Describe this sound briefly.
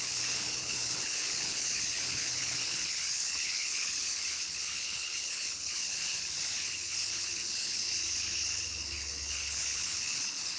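High-pressure car-wash wand spraying onto a car.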